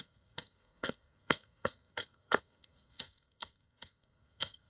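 A small hand blade chopping repeatedly into the base of a young mango tree's trunk: sharp strikes about two to three a second, with a short gap near the end. The trunk is being cut into to get at stem borer grubs inside.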